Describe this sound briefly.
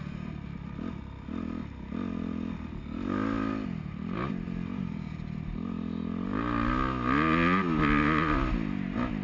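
Yamaha YZ250F four-stroke single-cylinder motocross engine revving up and down over and over as the throttle is opened and closed through the gears, heard on board.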